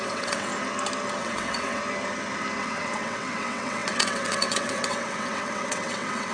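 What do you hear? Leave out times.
Endever Sigma 95 slow auger juicer running steadily while pressing pomegranate: an even motor-and-gear hum with scattered sharp clicks.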